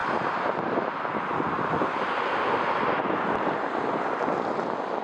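Steady roar of jet airliner engines at the airfield, mixed with wind on the microphone.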